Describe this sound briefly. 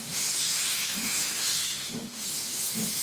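Steam hissing loudly from the open cylinder cocks of a 1923 Montreal Locomotive Works 0-6-0 steam switcher as it passes close by, over low thumps from the running gear.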